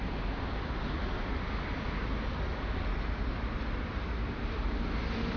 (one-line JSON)
{"title": "Gongguan Station, Taipei City - MRT station", "date": "2016-03-01 14:33:00", "description": "Outside MRT station, Go into the station, Traffic Sound", "latitude": "25.01", "longitude": "121.53", "altitude": "19", "timezone": "Asia/Taipei"}